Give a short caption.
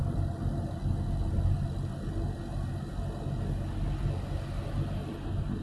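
Steady rumble of a car cruising at road speed, heard from inside the cabin: engine and tyre noise with no distinct events.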